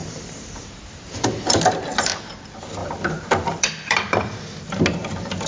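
Small wooden clicks and knocks from a screwdriver and fingers working in an upright piano's hammer action, coming irregularly in a few clusters.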